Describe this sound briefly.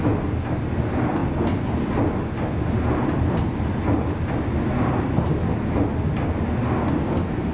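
PS Waverley's 1946 Rankin & Blackmore three-cylinder triple-expansion steam engine running, its cranks and rods turning with a steady, rhythmic mechanical beat of repeated knocks.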